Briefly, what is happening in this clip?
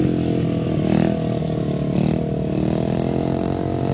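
Several small kids' dirt bikes, among them a Yamaha TTR-50 with its 50cc four-stroke single, running as they ride around. The engines rev up and down, their pitch rising and falling with the throttle.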